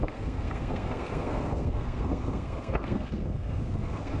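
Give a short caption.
Wind rushing over the microphone as a mountain bike rides down a dirt flow trail, with the steady rumble of the ride and a few sharp knocks from the bike over the ground.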